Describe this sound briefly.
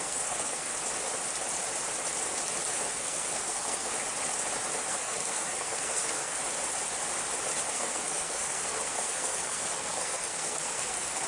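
Steady rain falling on the leaves of trees and garden plants: an even, unbroken hiss that holds at the same level throughout.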